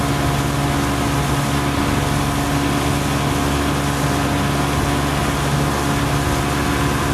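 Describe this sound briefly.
A boat's motor running steadily at cruising speed, heard from on board as an even drone.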